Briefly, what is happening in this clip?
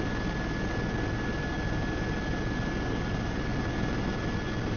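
Helicopter engine and rotor noise heard from inside the cabin in flight: a steady loud drone with a constant high whine over it.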